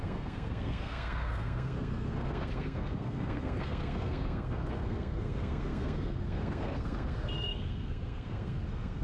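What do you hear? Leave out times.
Motorcycle riding at road speed: steady low engine and road rumble with wind buffeting the microphone.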